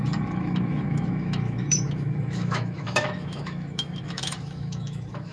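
Hand tools and small metal parts clinking against a tractor engine's exposed valve gear, a few scattered metallic clicks, the sharpest about one and a half and two and a half seconds in, over a steady low hum.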